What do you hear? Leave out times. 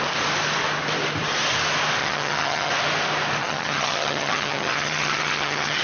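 Ice hockey skate blades carving and scraping on the ice during play, a continuous hiss, over a steady low hum.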